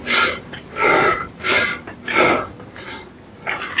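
A person's heavy breathing, faint, in short puffs about every two-thirds of a second: out of breath from climbing steep stone stairs in the heat. A few light clicks near the end.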